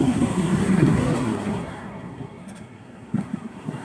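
A passing road vehicle, louder for the first two seconds and then fading away.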